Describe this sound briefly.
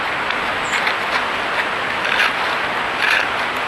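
Northern cardinal and sparrow feeding at a wooden tray feeder: scattered small clicks and taps from seed and feet on the tray and dry leaves, over a steady hiss.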